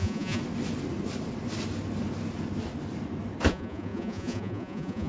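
A hand rummaging in a plastic storage bin: light rustling and one sharp knock a little past halfway, over a steady low hum.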